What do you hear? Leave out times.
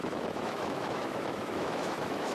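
Steady wind and road noise rushing over the microphone of a camera held at the side window of a moving car.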